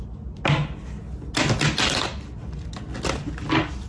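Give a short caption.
A tarot deck being shuffled by hand and cards handled and set down on a table: irregular snaps and taps.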